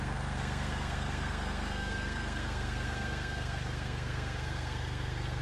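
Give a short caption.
Gasoline engine of a Hud-Son Oscar 336 portable bandsaw mill running steadily.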